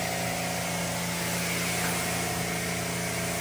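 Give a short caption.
Kränzle electric pressure washer running steadily, its motor and pump humming under the hiss of a fan-shaped water spray striking a car's paint.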